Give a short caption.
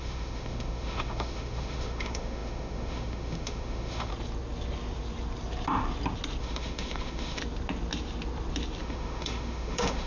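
Scattered clicks and light knocks of hose clamps, a screwdriver and fuel-pump parts being handled as a new fuel filter is clamped onto the fuel pump assembly, over a steady low hum.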